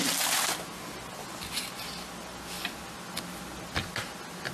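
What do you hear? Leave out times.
Crepe paper rustling as a roll of it is unrolled and handled on a table.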